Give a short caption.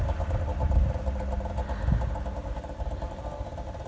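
Arctic Cat snowmobile engine idling after a tip-over on the hill.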